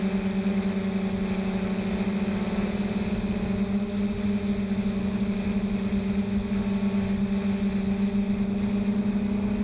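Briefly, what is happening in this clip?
Quadcopter's DJI 2212 brushless motors and 9450 propellers humming steadily in flight, heard close up from the camera mounted on the drone, with a low rumbling noise underneath.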